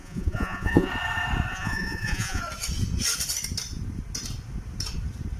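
A rooster crowing once, one call of about two seconds that drops in pitch at the end, followed by a few short clinks as tableware is handled.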